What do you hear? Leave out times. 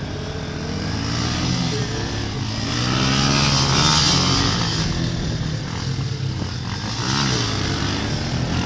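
Huansong 350 quad bike's engine running under throttle while the quad is held up in a wheelie, its pitch rising and falling as the rider works the throttle.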